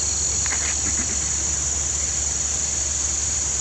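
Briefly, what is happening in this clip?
Insects chirring in a steady, high-pitched drone that never breaks, over a faint low hum.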